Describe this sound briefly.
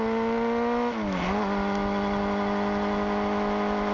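Sport motorcycle engine running under way.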